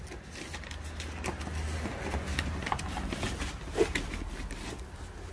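Firework packages and boxes being handled, giving scattered light knocks and rustles over a steady low rumble.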